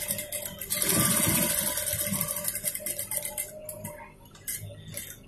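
Industrial sewing machine running fast as it stitches a line across the fabric, with a short break about half a second in and stopping about three and a half seconds in; a few light clicks follow.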